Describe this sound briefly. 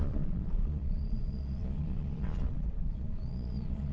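John Deere 245 excavator's diesel engine running with a steady low rumble, heard from the cab while the machine works.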